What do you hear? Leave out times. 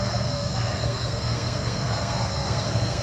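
Insects chirring in a steady chorus, two high pulsing tones that run on unbroken.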